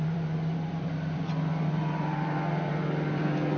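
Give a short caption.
A motor engine running steadily.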